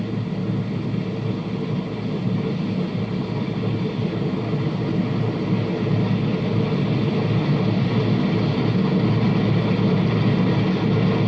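Steady low rumble and hiss with a faint even hum, growing slowly louder: the background noise of the recording during a silent pause.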